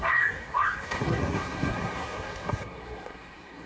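Two short high-pitched squeals as someone goes down a plastic pool slide, then a splash into the pool about a second in, with water noise for under two seconds that cuts off abruptly to quiet room tone.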